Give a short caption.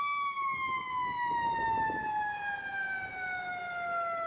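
Fire engine siren wailing as the engine approaches: several overlapping rising and falling wails.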